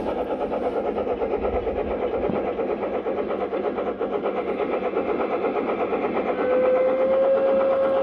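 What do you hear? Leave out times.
G-scale garden railway train running on the track.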